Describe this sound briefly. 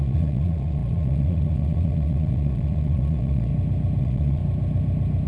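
Subaru WRX's turbocharged flat-four engine running at low speed.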